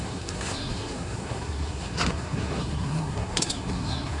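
A few faint, light clicks of small nuts and bolts being handled, a cluster of them near the end, over a low steady hum.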